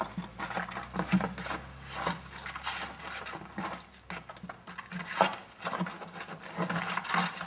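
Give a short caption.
A black plastic bucket knocked, scraped and rolled over stony ground as a Landseer puppy pushes it about with its nose: a long run of irregular knocks and scrapes.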